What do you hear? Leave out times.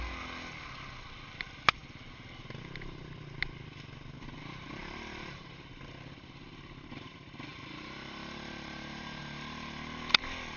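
Off-road motorcycle engine running at constantly changing revs, rising and falling as the bike is ridden over rough ground. Sharp knocks cut in now and then.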